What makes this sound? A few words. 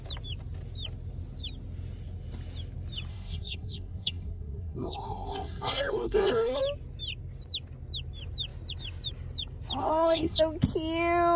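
chick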